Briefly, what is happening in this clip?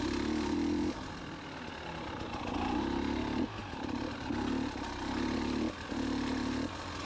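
2019 KTM 300 XC-W's two-stroke engine revving up and down under changing throttle while being ridden.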